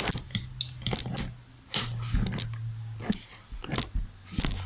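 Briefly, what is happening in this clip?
Yellow jiggly slime squeezed and pressed by fingers, giving a dozen or more short, sharp, irregular wet clicks and pops.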